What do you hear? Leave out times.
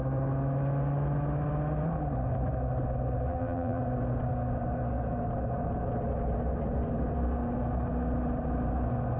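Yamaha TD1B two-stroke twin racing engine under way at speed, heard from an onboard camera.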